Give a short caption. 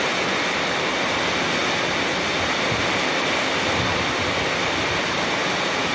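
Heavy rain falling steadily on a concrete patio and potted plants, a constant even rush of rainfall.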